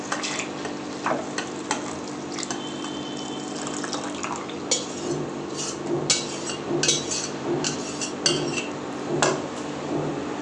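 Milk pouring into a pan of cooked rice while a wire whisk stirs it, the whisk clinking against the ceramic-coated pan, more often in the second half. A steady low hum runs underneath.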